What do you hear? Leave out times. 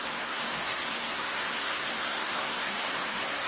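Waterfall falling into its rock plunge pool: a steady, even rush of water.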